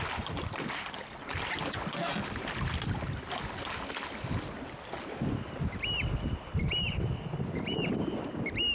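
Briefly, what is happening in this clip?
Wind buffeting the microphone over the rush of water around a small sailing boat.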